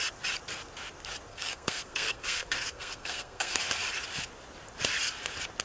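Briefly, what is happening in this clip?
Hands seasoning a raw zander fillet in a foil tray: handling noises on the aluminium tray.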